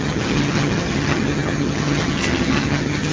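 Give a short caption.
Freight train of open coal wagons (węglarki) rolling past at speed: a steady rumble of steel wheels on rail with a repeating clickety-clack as the wheelsets pass over the joints.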